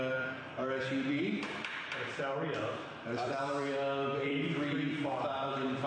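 A voice speaking in drawn-out, chant-like syllables, with some long held tones.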